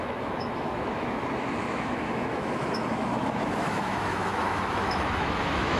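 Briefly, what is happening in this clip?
Jet airliner engine noise.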